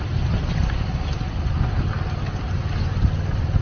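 Wind buffeting the microphone: a steady low rumble that swells and dips unevenly.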